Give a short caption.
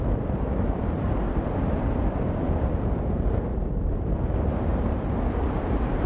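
Wind rushing over the microphone of a camera mounted on a hang glider's wing in flight.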